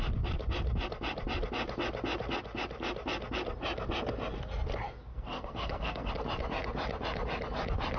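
A dog panting fast, about five breaths a second, with a short break about halfway through.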